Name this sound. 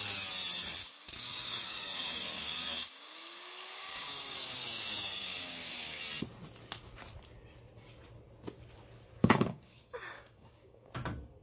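power tool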